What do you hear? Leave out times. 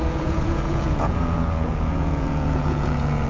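BMW R1200 GS Adventure's boxer-twin engine under way with wind noise, its pitch falling and rising several times as the throttle is rolled off and opened again.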